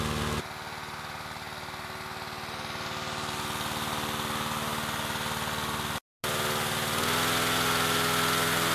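Engine-driven balloon inflator fan running steadily, blowing cold air into a hot-air balloon envelope to fill it. The sound drops abruptly about half a second in, cuts out for a moment about two-thirds through, then comes back louder with the engine note a little higher.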